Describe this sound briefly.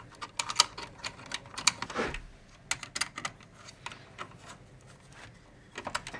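Irregular metallic clicks and clinks as a screwdriver and machine screws are worked against the perforated steel cases of stacked switching power supplies, while a small unit is fitted onto the stack.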